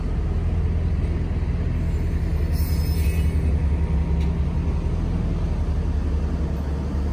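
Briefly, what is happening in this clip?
Long container freight train rolling past: a steady low rumble of steel wheels on rail with occasional clacks at the rail joints.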